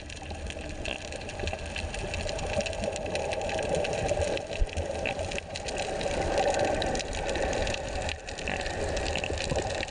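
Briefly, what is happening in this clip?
Underwater sound picked up through an action camera's waterproof housing.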